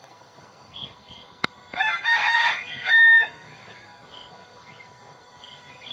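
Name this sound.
rooster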